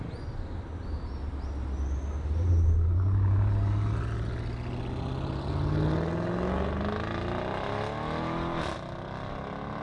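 Audi RS6 Avant (C7) with a Milltek exhaust, its twin-turbo V8 accelerating hard away: a deep rumble, then the engine note rising steadily in pitch for several seconds until it breaks off at a gear change. A few sharp exhaust cracks follow near the end.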